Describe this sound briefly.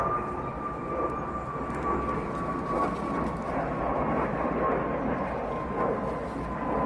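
Airliner flying over: a steady rushing engine noise with a high whine that slowly falls in pitch.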